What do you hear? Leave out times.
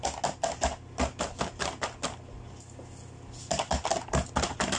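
Hard plastic toys being handled and tapped, making quick runs of light clicks and taps. There are four runs, with pauses between them.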